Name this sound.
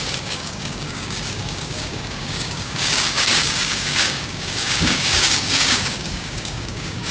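plastic bag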